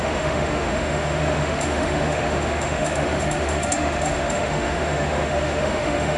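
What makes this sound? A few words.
dog tags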